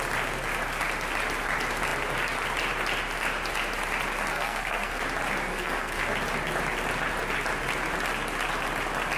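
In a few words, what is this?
applause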